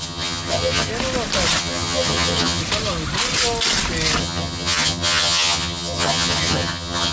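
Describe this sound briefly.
A voice talking some way off, faint beneath the nearby sounds, with short rustles and knocks close to the microphone.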